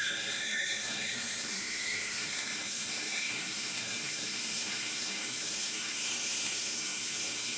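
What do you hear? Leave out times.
DIY turbojet engine built from an HC5A turbocharger running on a first start test.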